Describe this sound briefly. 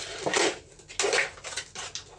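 Paper lid of a Shin Ramyun cup noodle being peeled back, rustling and crackling in short irregular bursts.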